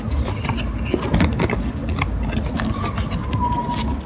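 Light clicks and crackles of laminated card pages being handled and flipped on a metal binder ring.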